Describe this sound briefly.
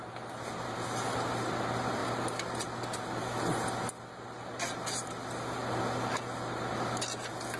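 Scattered sharp metallic clicks and clinks of hand tools working bolts on an engine's throttle body, over a steady low hum and hiss.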